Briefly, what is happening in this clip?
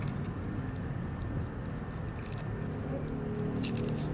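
Foil lollipop wrapper crinkling as fingers peel it off the candy.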